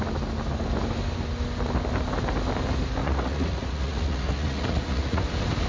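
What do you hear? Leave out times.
BMW M2 Competition's twin-turbo straight-six driven at speed on a race track, mostly covered by heavy wind and road rumble.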